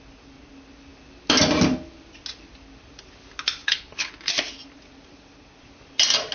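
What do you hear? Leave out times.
Channellock pliers working a sardine can open: irregular metal clicks, scrapes and clanks as the tin lid is worked back, with a few louder clusters of clatter spread through.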